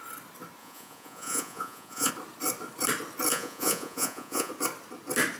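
Scissors cutting curtain fabric in a run of quick snips, about two to three a second, starting about a second in, the last snip the loudest: the factory selvage edge being trimmed off.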